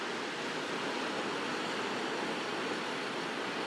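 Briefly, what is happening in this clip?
Ocean surf washing onto a wide sandy beach: a steady rushing noise.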